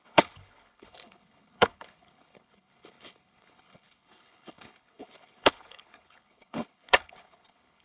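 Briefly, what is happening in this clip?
Axe chopping into a weathered log.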